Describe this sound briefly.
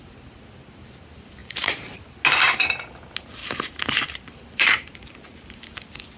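Scattered sharp clicks, crackles and tearing from hands handling slime add-ins.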